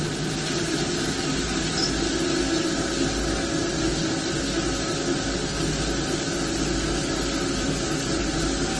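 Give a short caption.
CNC milling machine running a drilling cycle under flood coolant: a steady spindle and cutting hum with a constant spray of coolant, and a few steady tones held through.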